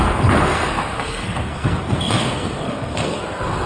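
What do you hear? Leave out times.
Squash ball struck by rackets and hitting the court walls and floor: a series of sharp thuds at irregular intervals, each ringing in the enclosed court.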